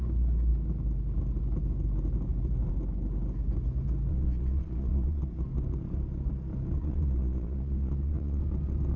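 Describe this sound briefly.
ATV engine running at low speed over a rocky trail, a steady drone with a deep rumble underneath.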